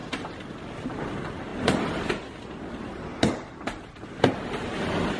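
Hollow plastic ball-pit balls rustling and clattering as a person churns through a pit full of them, with about six sharp knocks scattered through.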